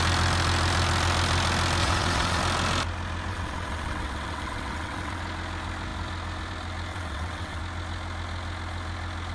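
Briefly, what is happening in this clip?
International Harvester farm tractor engine idling steadily, heard up close.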